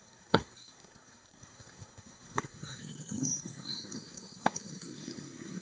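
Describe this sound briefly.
Thrown blades striking a wooden target board.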